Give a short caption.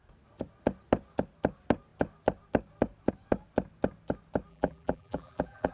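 Cleaver mincing garlic on a wooden chopping block.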